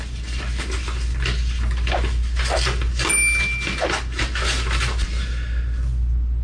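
Paper rustling and crinkling as letters, envelopes and stickers are handled, in short irregular rustles and taps over a steady low room hum. A brief high squeak comes about halfway through.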